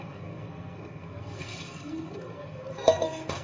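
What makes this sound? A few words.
spoon on pot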